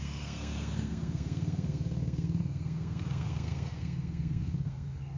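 A motor vehicle's engine running off-picture, a low steady hum that grows louder about half a second in and eases off near the end.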